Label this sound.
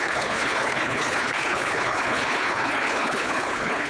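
applause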